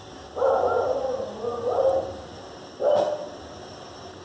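A dog barking: a run of barks starting about half a second in, then a single bark about three seconds in.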